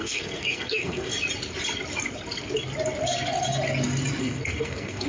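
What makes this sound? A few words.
water drip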